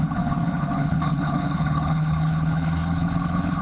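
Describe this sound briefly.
Motorcycle engine running while riding.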